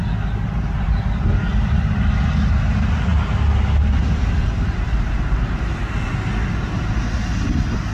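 Compact tractor's engine running steadily as the tractor drives with a rear-mounted rotary tiller attached.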